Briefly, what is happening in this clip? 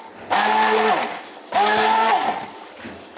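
Immersion (stick) blender motor run in short pulses in a tub of fruit juice.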